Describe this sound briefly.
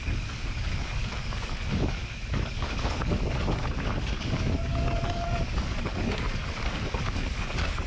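Mountain bike rolling fast down a dirt trail: tyres running over dirt, roots and stones, with the bike's chain and frame rattling and knocking over the bumps and wind buffeting the microphone.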